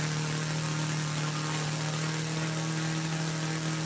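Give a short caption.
Laser four-stroke model aircraft engine running on a test stand after its seized carburettor was freed and reset, with the needle not yet leaned out.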